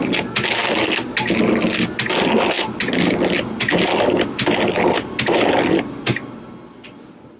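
Stepper motors turning the layers of a speed cube in quick succession. Each turn is a short whirring clatter of motor and plastic, and the turns stop about five and a half seconds in.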